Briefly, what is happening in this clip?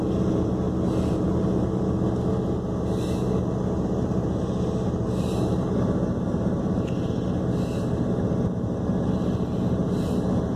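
A Dodge pickup's engine running steadily, heard from inside the cab.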